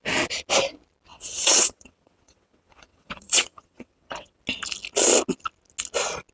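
Close-miked eating of hot-and-spicy instant ramen noodles: a run of short, wet mouth sounds as forkfuls of noodles are taken in and chewed, loudest about one and a half, three and four and a half seconds in.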